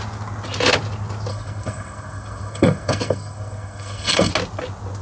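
Plastic knocks and clicks of a drop-in panel air filter being handled and seated in a truck's plastic airbox: a few separate knocks, the loudest about four seconds in.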